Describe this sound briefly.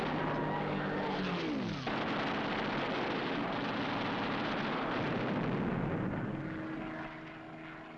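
Piston fighter aircraft's propeller engine running loudly as it dives in, with a steady drone whose pitch shifts.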